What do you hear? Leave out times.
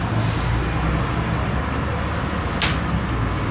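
A few sharp clicks and taps of a plastic spudger and hand tools working on an opened smartphone, over a steady low hum.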